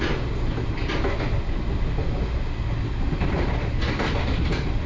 Bade City, Taoyuan County - Tze-Chiang Train
inside the Tze-Chiang Train, from Zhongli station to Taoyuan station, Zoom H4n + Soundman OKM II